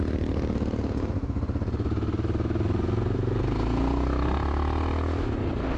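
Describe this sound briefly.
Enduro motorcycle engine under way.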